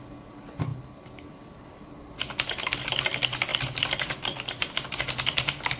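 Fast typing on a computer keyboard: a run of quick keystrokes starts about two seconds in and lasts about four seconds. A single click comes about half a second in.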